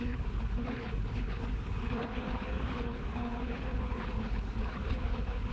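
Swarm of bees buzzing steadily and densely, without a break.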